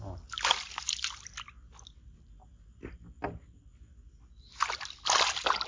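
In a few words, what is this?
water splashing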